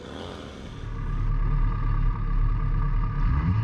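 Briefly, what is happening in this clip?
Motorcycle engine running, its pitch rising and falling as it revs, with a few sharp clicks.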